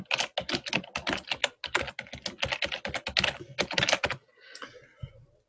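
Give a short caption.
Typing on a computer keyboard: a few scattered key clicks.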